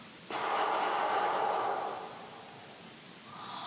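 A woman breathing deeply and audibly while holding a stretch: one long breath begins suddenly about half a second in and fades over nearly two seconds, then a softer breath starts near the end.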